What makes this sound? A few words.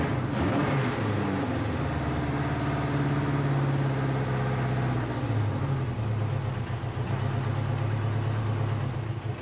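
motorcycle engine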